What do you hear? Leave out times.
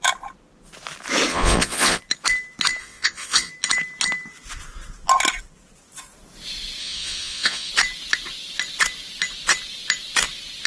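A backpacking gas-canister stove and a metal cup being handled: a long run of sharp metal clicks and clinks.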